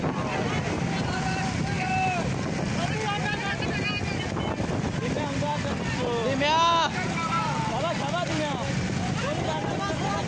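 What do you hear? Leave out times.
Small motorcycle engines running steadily alongside, with wind on the microphone and men's voices shouting over them.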